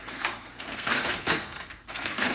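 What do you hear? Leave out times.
A brown paper mailing bag being torn open by hand and its paper crumpled: a run of uneven tearing and crackling rustles.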